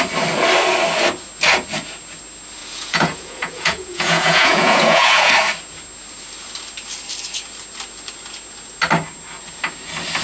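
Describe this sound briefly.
A Stanley No. 72 chamfer plane shaving a chamfer along the edge of a wooden table leg, its blade set for a very fine cut: three long planing strokes, with a few sharp knocks between them.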